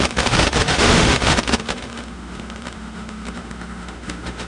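Hexcopter's FPV audio feed: loud crackling, buffeting noise for about the first two seconds, then only a steady electrical hum with a faint high whine.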